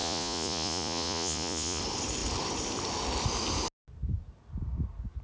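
Portable gas camping stove on a Campingaz cartridge, its burner hissing steadily under a pot of water being heated for coffee; the hiss cuts off abruptly about three and a half seconds in, leaving a quieter stretch with a few short low rumbles.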